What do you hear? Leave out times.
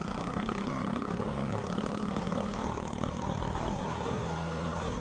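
Racing kart engine heard onboard at full race pace, its pitch falling as the driver lifts for corners and climbing again down the straights, several times over.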